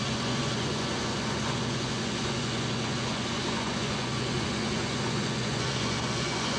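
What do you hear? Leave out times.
A push boat's diesel engine running steadily under way, a constant low drone with an even hiss above it.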